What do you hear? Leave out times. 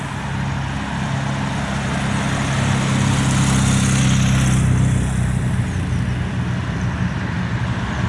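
Motor vehicles passing on a road.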